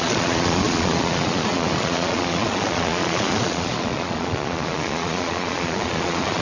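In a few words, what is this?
ocean surf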